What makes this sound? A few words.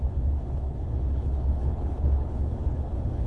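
car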